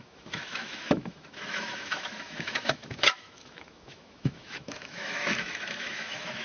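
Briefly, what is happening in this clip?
Metal shovel blade scraping crusty ice off a wooden plank deck: long rasping scrapes mixed with many sharp knocks and chops of the blade on ice and boards.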